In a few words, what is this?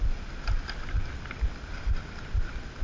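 thumps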